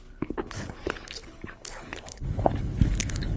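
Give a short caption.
Close-miked eating of frosted rainbow layer cake: wet chewing and biting with many small mouth clicks.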